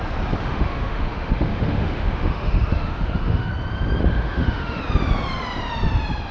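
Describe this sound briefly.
Road traffic running past close by, with a low steady rumble of engines and tyres.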